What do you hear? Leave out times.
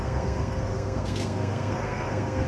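Steady low outdoor rumble of a distant city.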